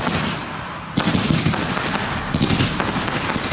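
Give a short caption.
Low-noise small-category (F2/T1) fireworks going off without a break: fountains and small aerial shells launching and bursting, with a dense run of quick pops and crackles.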